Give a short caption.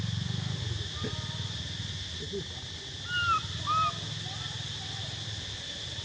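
Steady high-pitched insect drone of a forest chorus.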